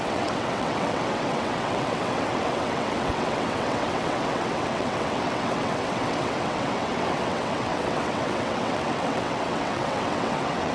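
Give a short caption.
Fast river water rushing over rocks in rapids, a steady, unbroken noise.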